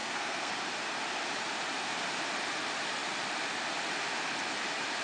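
Steady rushing of a waterfall: an even hiss that holds level throughout.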